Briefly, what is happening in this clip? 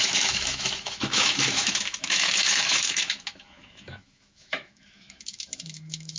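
Dry crinkling and crackling from dry instant noodle blocks being handled over a pot of water.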